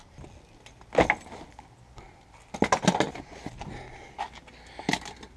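Bags and gear being set down and shoved into a van's cargo space: several scattered thumps and knocks, with a quick run of them around the middle, and rustling of the bags in between.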